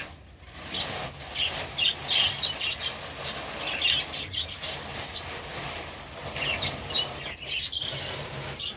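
Small caged pet birds chirping, short high calls scattered throughout, over the rustle of polythene sheeting being pulled back from the cages.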